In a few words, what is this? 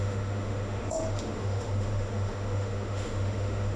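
pouring water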